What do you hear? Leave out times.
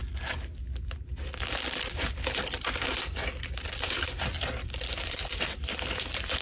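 Blue slime packed with white foam beads being kneaded and stretched by hand, giving a dense crinkly crackling as the beads pop and shift.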